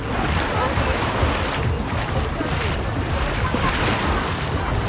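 Small waves washing onto the shore in a steady wash, with wind buffeting the microphone. Faint voices of bathers come through now and then.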